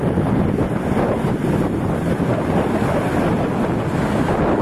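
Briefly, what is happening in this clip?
Strong wind buffeting the microphone, with an off-road 4x4's engine running beneath it as the vehicle works down a muddy gully.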